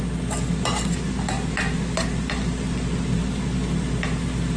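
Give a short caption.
Wooden spoon scraping cooked rice out of a rice cooker's inner pot into a cooking pot, with scattered light clicks and knocks of the spoon against the pots.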